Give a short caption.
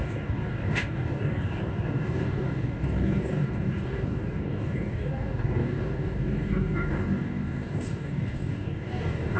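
Busy shop and street ambience: a steady low traffic rumble with background voices and a few short pitched toots, like vehicle horns.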